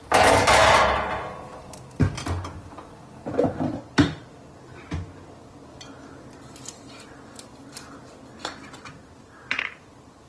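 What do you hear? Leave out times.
Kitchen handling sounds: a metal baking tray clattering and knocking as it is moved and set down.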